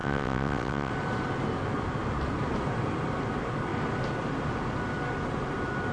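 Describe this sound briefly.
Nankai 6000 series electric train running, heard from its motored lead car. The Mitsubishi traction motors whine steadily over a dense rumble of wheels on rail, the whine slowly falling in pitch as the train loses speed.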